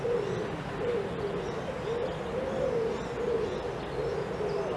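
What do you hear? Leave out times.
A dove cooing in repeated low, wavering phrases, with faint chirps of small birds above it.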